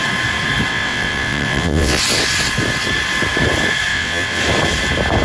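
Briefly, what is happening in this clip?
Wind buffeting the microphone over the noise of a burning truck cab being hosed down, with a steady high whine throughout.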